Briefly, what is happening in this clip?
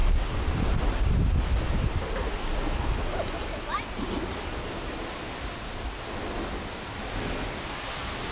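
Wind buffeting the camera microphone: a steady hiss with several low rumbling gusts.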